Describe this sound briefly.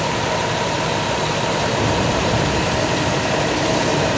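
Aerial ladder fire truck's engine running steadily at idle as the aerial ladder is brought down.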